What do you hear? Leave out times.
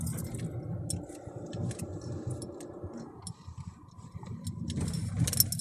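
Inside a moving car.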